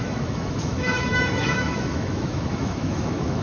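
A vehicle horn sounds twice, a short toot and then a longer one of about a second, over a steady low rumble.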